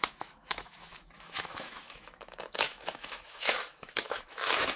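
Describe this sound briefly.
Cardboard mailer being torn open by hand.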